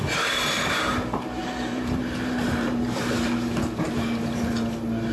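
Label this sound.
breathing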